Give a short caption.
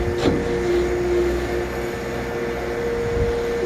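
Liebherr crawler excavator working: its diesel engine and hydraulics run steadily as it digs, with scattered knocks and thuds from the bucket and soil.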